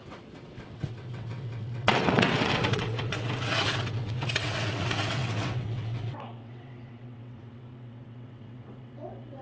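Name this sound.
sheet pan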